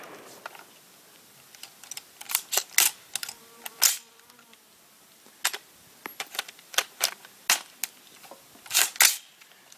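A dozen or so sharp, short clicks and cracks at irregular intervals, with a louder pair near the end, all much quieter than the AR-15 shots just before and after.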